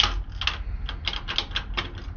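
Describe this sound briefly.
Steel gears and shafts in the open gearbox of an Archdale horizontal milling machine clinking against each other as a shaft and gear are fitted by hand.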